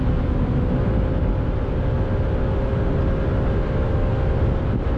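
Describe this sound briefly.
A motorcycle ridden at highway speed, about 90–100 km/h. A steady engine hum sits under heavy wind rush on the microphone.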